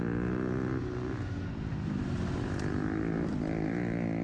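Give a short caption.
ATV (quad) engines running under throttle on a dirt trail, pitch rising and falling as the riders speed up and ease off.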